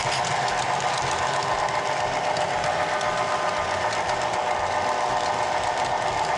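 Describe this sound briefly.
HO-scale model diesel locomotive and train running on track, heard up close from a camera car coupled to it: a steady whirring drone of the motor and wheels on the rails, with fine rapid ticking.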